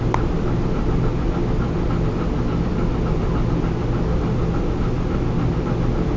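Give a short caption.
Steady low hum and hiss of room noise.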